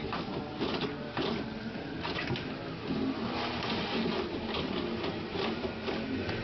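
Toilet paper rustling and tearing as a cat paws and pulls it off the roll, with irregular clicks and rattles from the roll turning on its holder.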